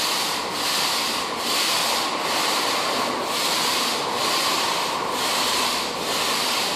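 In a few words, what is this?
floor rubbing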